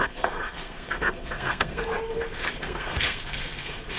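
Felt-tip marker writing on a pad of paper: a run of short, irregular scratchy strokes as the words are written out.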